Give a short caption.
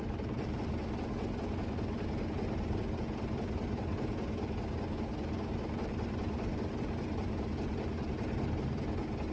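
Diesel engine of an orange Mitsubishi Fuso 6x4 truck (220PS, turbo-intercooled) running steadily at idle, with no revving.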